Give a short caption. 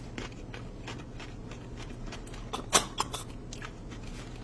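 Eating sounds: a person chewing and handling rice and curried mutton by hand.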